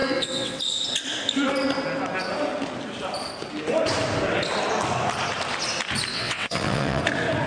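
A basketball being dribbled and bounced on a gym's hardwood floor, many short sharp impacts, among players' shouting voices in a large gymnasium.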